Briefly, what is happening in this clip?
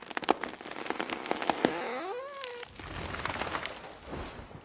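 A large cedar being felled.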